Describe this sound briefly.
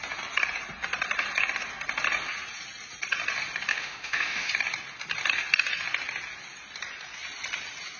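Long chains of dominoes toppling on a stone tile floor: a dense, continuous clatter of tiny clicks.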